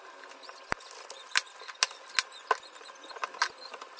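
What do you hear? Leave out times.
Kitchen knife knocking on a cutting board while meat or fish is cut into portions.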